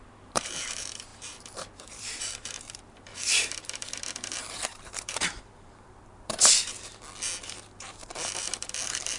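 Metal scraping and clicking at a door lock, in a series of short scratchy bursts with sharp clicks between them, as someone works a tool in the lock to pick it.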